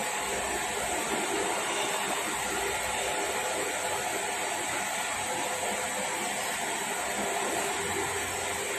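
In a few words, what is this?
background noise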